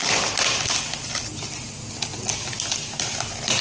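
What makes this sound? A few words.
snack bag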